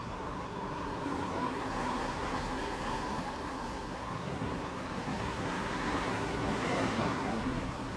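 Road traffic: a vehicle passing, its sound swelling and fading away about five and a half to seven and a half seconds in, over a steady background rumble.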